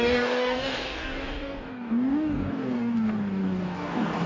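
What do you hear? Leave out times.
Supercharged V6 engine of a Lotus Exige rally car driven hard. The engine note climbs and drops again and again as it accelerates and slows, and it breaks off suddenly a few times.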